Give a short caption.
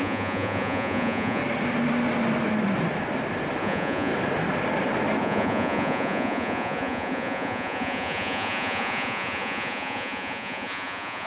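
Tatra T3-type trams running on wet streets in rain, with a steady hiss of rain and wet rails throughout.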